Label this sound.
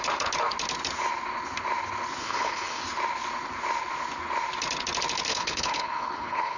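typewriter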